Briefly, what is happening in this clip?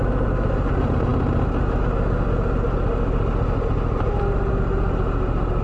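Honda Rebel 1100 DCT motorcycle's parallel-twin engine running steadily.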